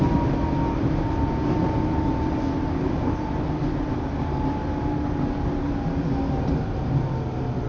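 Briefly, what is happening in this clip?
Electric commuter train on the Sagami Line slowing to a stop. Its motor whine falls steadily in pitch over the running noise.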